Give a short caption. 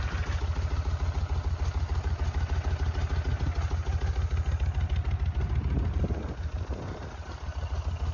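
1996 Kawasaki Vulcan 1500 Classic's water-cooled four-stroke V-twin idling steadily with an even low beat, an engine in good running order.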